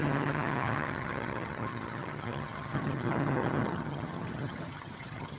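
A sudden loud clap of thunder just after the start, rumbling on and fading away over the next few seconds.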